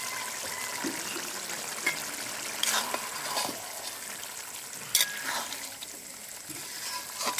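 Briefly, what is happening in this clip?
Pumpkin and fish curry simmering with a steady sizzle in a steel kadai, while a metal spoon and spatula scrape and clink against the pan several times as it is stirred.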